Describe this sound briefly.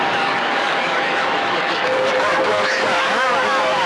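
CB radio receiver audio: several voices on the channel talking over one another through static, too garbled to make out. Steady whistle tones come and go.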